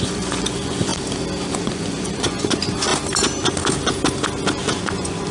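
Light clicks and taps of the plastic parts of an Orpat HHB-187E hand blender as its stainless-steel blending shaft is taken off the motor handle and handled. One sharper click comes after about a second, then a quick scatter of small knocks from about two to four and a half seconds in, over a faint steady hum.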